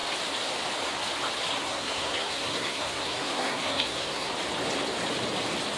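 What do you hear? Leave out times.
Steady heavy rain falling on standing water and wet ground, with the odd close drop ticking.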